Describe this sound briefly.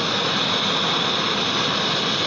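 Gas blowtorch flame burning with a steady, loud rushing hiss as it heats a steel air-gun barrel.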